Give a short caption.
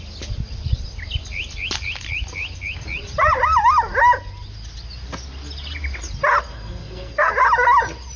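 Animal calls: three short bursts of warbling, wavering cries, with small birds chirping in between.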